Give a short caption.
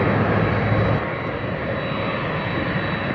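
Boeing 747-400D jumbo jet taxiing, its four jet engines running with a steady noise and a thin high whine. The sound changes abruptly a few times where shots are cut together.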